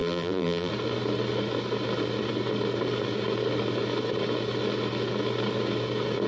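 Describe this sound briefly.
Room tone: a steady hum and hiss with a few faint clicks.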